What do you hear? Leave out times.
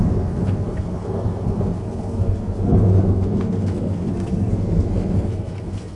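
Rain falling.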